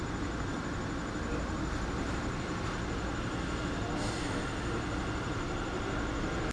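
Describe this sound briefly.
Steady low rumble of an elevated metro train running, heard from inside the carriage.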